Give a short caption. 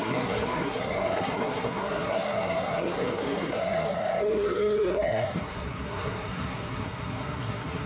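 Diesel-hauled freight train of hopper wagons rumbling past.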